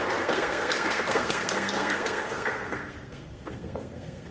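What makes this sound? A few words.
applause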